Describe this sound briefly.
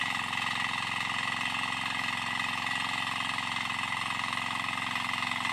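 Single-cylinder diesel engine of a 9 hp Kama power tiller running steadily while its rotary tines cultivate dry soil.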